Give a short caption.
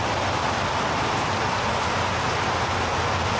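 Steady rain falling on a concrete pavement, an even hiss with no let-up.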